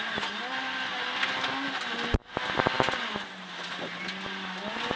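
Ford Fiesta R2 rally car's engine heard from inside the cabin, pulling hard with a gear change near the start. About two and a half seconds in there is a sharp thump followed by a short run of knocks, then the engine note drops lower as the throttle comes off.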